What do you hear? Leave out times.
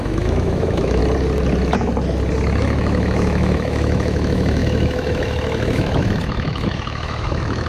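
Boat engine running steadily with a low drone.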